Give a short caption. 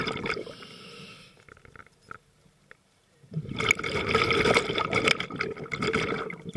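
Scuba diver breathing through a regulator underwater.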